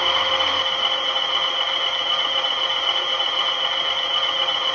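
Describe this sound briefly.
Model railway diesel locomotive running with a train of tank wagons.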